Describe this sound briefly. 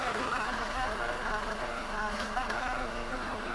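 Car engine running as the car drives in and idles.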